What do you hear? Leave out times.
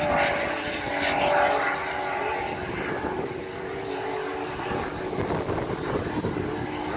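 Supercharged 4x4 engine working hard in soft sand, heard from a distance.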